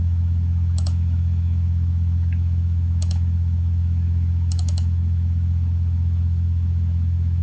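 Computer mouse clicks: a single click about a second in, then two quick double clicks about three and five seconds in. Under them runs a steady low hum.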